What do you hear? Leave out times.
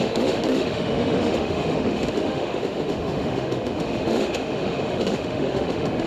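Dirt bike engine running steadily while under way, with a few sharp knocks.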